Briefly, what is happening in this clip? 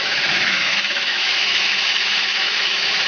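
Handheld electric whisk whipping double cream in a plastic bowl: a few handling clicks.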